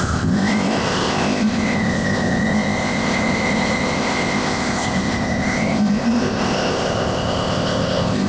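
Motorcycle engine held at raised revs to warm it up. The revs climb about a second in, stay high and steady for several seconds, and drop back near the end.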